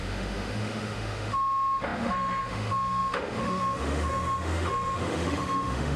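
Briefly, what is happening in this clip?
Combilift Combi-CB forklift running with a steady low hum.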